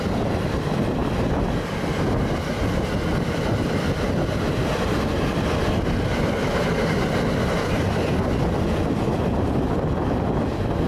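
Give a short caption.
Freight train of double-deck car-carrier wagons passing close by, its wheels rolling steadily over the rails.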